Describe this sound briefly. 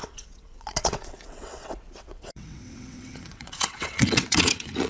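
Ice being bitten and chewed close to the microphone: a rapid, irregular run of sharp crunches and cracks as the frozen pieces break between the teeth.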